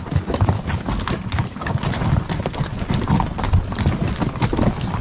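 Several horses' hooves clopping on a dry, rocky dirt trail in an uneven walking rhythm.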